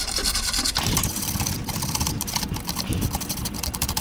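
Pliers and wires being worked inside an opened golf cart battery charger, giving a run of small, irregular clicks and rattles that come thicker near the end.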